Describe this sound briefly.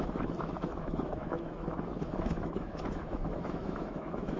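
Wind buffeting the microphone of a handlebar-mounted camera as a Trax e-bike rides over a rocky dirt trail, with tyre noise on loose stones and frequent small clicks and rattles from the bike.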